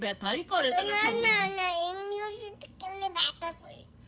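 A toddler's voice: a few short sounds, then a long, drawn-out, high-pitched vocal sound held for about two seconds, then short bits of speech near the end.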